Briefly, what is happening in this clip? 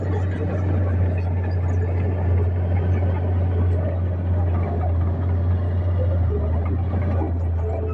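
Heavy diesel truck engines running, a steady low rumble.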